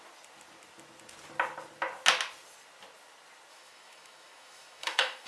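Metal crocodile clips on power-supply test leads being unclipped and handled, making a few sharp clicks about one and a half to two and a half seconds in, the last of these the loudest, then more handling clicks near the end.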